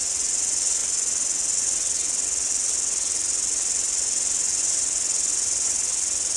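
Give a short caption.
A dense, steady chorus of insects shrilling high and continuously over a soft background hiss.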